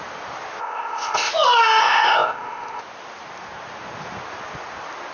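A man's loud, wordless shout, about a second long and falling in pitch at the end, as he thrusts a long spear overarm.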